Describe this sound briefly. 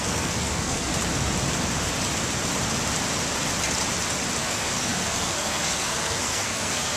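Heavy rain falling steadily in a thunderstorm, with rolls of thunder rumbling low.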